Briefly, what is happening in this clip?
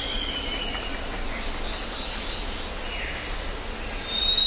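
Forest birds calling.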